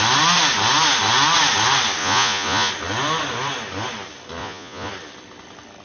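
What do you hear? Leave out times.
Chainsaw up in a tree cutting limbs.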